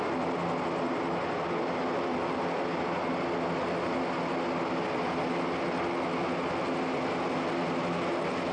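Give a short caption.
Airbus A400M's four Europrop TP400-D6 turboprop engines and propellers running at taxi power: a loud, steady propeller hum of several held tones over a broad rushing noise.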